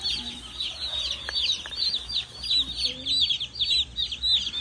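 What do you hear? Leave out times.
A brood of baby chicks peeping continuously: many overlapping high, downward-sliding peeps, over a low steady hum.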